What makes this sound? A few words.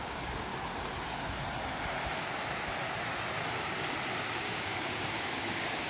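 waterfall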